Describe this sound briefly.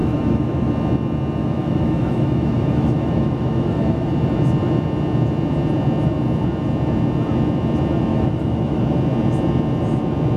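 Steady drone of a Boeing 737-800's CFM56-7B jet engines at climb power heard inside the cabin: a dense low rumble and airflow rush with several fixed whining tones above it.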